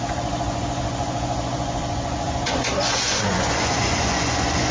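1994 Chevrolet Caprice's V8 engine running steadily at idle, with a short hiss and a slight rise in level about three seconds in.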